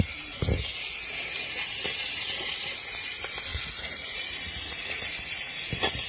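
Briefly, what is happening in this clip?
Steam radiator air vent valve hissing steadily as steam escapes from it instead of the vent closing. The owner is unsure whether the valve or the radiator itself is at fault.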